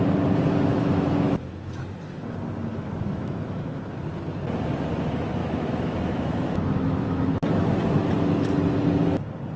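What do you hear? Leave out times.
A van driving at highway speed, heard from inside the cab: a steady engine hum and road rumble.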